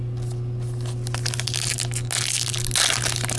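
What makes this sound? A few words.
card pack wrapper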